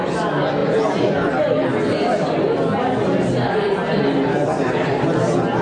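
Crowd chatter: many people talking at once in pairs, a steady hubbub of overlapping conversations with no single voice standing out, in a large room.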